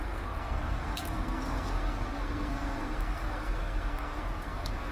all the mornings of the ... - jan 28 2013 mon
Maribor, Slovenia, 28 January 2013